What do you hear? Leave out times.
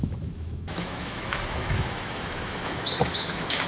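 A Ford Focus hatchback driving slowly over a rutted, muddy dirt track, its tyres sloshing through puddles and mud.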